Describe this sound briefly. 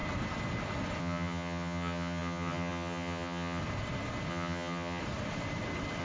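Case IH 9250 combine harvester running steadily at harvest, its diesel engine rumbling under a steady high-pitched whine from the machinery.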